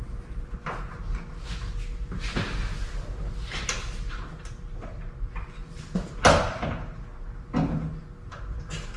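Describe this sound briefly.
Scattered metal clicks and knocks of hands and tools working on a coilover strut as its spring perch is adjusted up to take the slack out.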